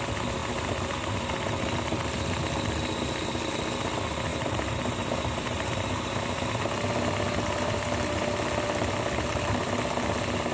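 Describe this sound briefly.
A toy turtle's small electric gear motor and plastic gearbox whirring steadily while powered from a bench supply at about 17 V, well above its battery voltage.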